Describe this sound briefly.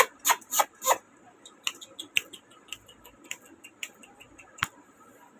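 A beagle puppy's claws clicking and tapping on the plastic floor of its wire cage as it scrambles about.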